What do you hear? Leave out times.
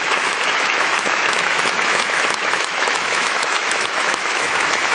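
Large theatre audience applauding: dense, steady clapping that carries on without a break.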